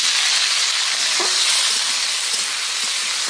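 Sliced onion and tomato hitting hot oil in a metal kadai and sizzling hard, loudest right away and easing slightly as the pieces settle in the oil.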